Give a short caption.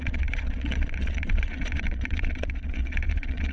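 Downhill mountain bike descending a rough dirt trail, with constant wind rumble on the camera's microphone and a steady stream of rattles and knocks as the bike jolts over bumps and roots.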